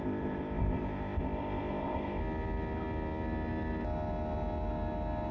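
Airliner cabin noise during the climb after takeoff: a loud, steady rumble of the jet engines and airflow, with several steady whining tones. About four seconds in, the tones change abruptly, some dropping out and others shifting.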